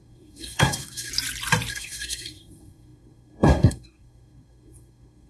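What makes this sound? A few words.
pouring water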